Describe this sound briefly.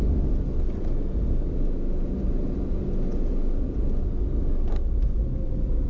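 Motorcycle engine running as the bike rides along.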